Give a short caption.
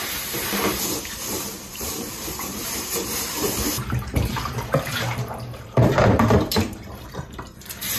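Tap water running steadily into a stainless steel sink, pouring onto rice in a mesh strainer as the rice is rinsed.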